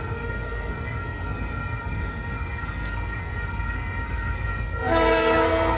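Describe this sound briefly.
Diesel freight locomotive's air horn sounding a chord for the grade crossing as the train approaches. It gives a long blast.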